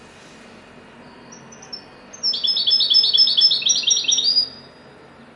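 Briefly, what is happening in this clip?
European goldfinch singing.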